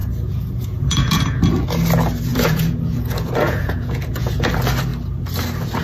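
Rustling and crinkling of a plastic-feel polymer banknote and a paper envelope being handled, with a few sharper crackles as the bill is folded and tucked into the envelope.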